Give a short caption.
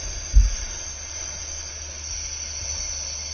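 A woman hissing like a snake through bared teeth in one long, slow exhale, the out-breath of a snake-breathing calming exercise.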